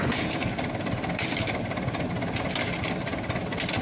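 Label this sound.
hoe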